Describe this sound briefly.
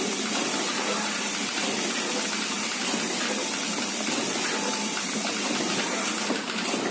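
Socket packaging machine running steadily.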